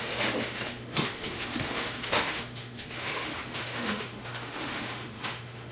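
Adult beagle sniffing and licking a young beagle puppy right at the microphone: close snuffling and rustling in quick irregular bursts, over a faint steady low hum.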